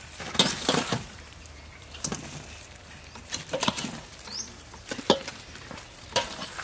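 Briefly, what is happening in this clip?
Fried chicken drumsticks being dipped and turned in a steel bowl of thick chili sauce and set down on a steel tray: soft wet squelching with scattered taps and clinks on the metal. A few short, high, rising chirps, like a bird's, come and go.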